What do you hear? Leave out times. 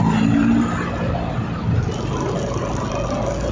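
Motor scooter pulling away from a stop and speeding up in city traffic.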